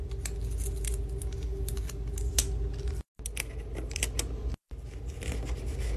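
Scissors snipping paper in a series of crisp, separate cuts, along with paper and tape being handled. The sound drops out abruptly a few times where short clips are joined.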